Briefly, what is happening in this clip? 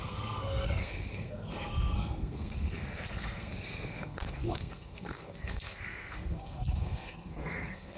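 Water buffalo yard sounds: soft clicks.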